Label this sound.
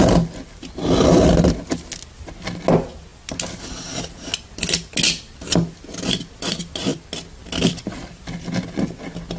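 knife on soap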